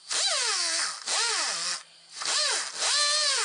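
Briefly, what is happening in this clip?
Die grinder with a brass wire wheel, run in short trigger bursts whose pitch rises and falls with each squeeze, wire-brushing rust and corrosion out of the lower ball joint bore.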